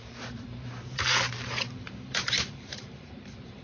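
Plastic CD jewel case being handled: a click with a short scrape about a second in, then two quick clicks a little past halfway.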